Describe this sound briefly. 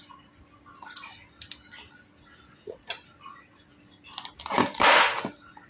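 Handling noises from vegetable preparation: a few faint taps and clicks.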